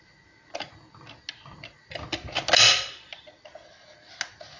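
SEB Clipso+ pressure cooker lid being set on the pot and locked shut: a run of small clicks and knocks, with one louder metallic clack about three seconds in.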